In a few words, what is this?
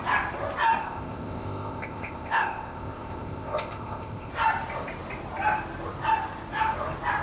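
dog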